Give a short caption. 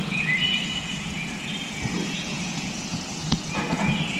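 Small songbirds calling and singing faintly in spring woods.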